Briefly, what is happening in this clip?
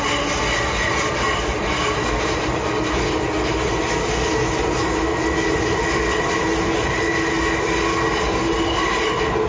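Merseyrail Class 508 electric multiple unit running, heard from inside the carriage: a loud, steady rumble and rattle of the train under way, with a whine that holds through most of the ride.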